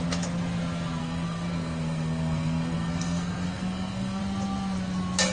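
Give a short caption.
Chainsaw running at high revs while cutting a fallen limb, its pitch dipping now and then under load. A few sharp cracks sound over it.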